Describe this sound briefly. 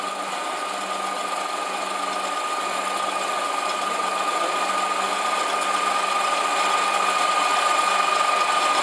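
Lathe running, its spindle spinning a wooden cylinder while the tool in the tool post cuts it, with a steady whine throughout.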